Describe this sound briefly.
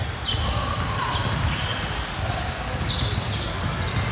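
A basketball being dribbled on a gym floor, its bounces echoing in a large hall over a steady background din.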